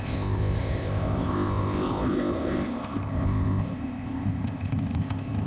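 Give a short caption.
Yamaha RX-100's two-stroke single-cylinder engine running as the motorcycle is ridden, its revs rising and falling with the throttle.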